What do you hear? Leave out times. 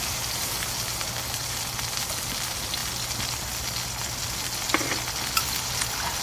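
Food sizzling and frying in a pan, a steady hiss with scattered pops and crackles.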